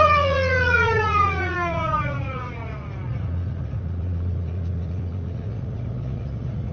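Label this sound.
siren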